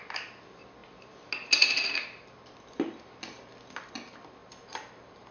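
Metal camera lenses and a mirrorless camera body being handled during a lens swap. A sharp metallic clink with a brief ring comes about one and a half seconds in, then a string of small separate clicks.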